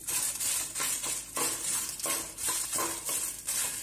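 Perforated steel slotted spoon scraping and clinking against a steel pan while dried red chillies and dal fry in coconut oil. The chillies are being roasted until they brown. The stirring starts about half a second in and goes on in quick repeated strokes.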